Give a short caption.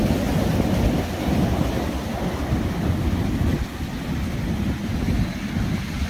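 Ocean surf breaking on a pebble beach.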